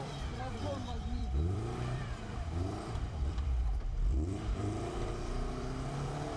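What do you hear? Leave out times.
Lada Niva engine revving hard while driving through water, with water splashing around the wheels.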